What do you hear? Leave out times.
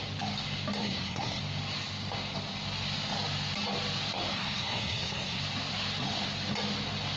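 Thin potato sticks frying in oil in a kadhai with a steady sizzle, while a metal spatula stirs them, clinking and scraping against the pan at irregular moments.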